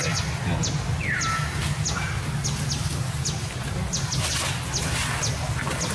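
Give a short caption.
Birds chirping: quick, short, high chips all through.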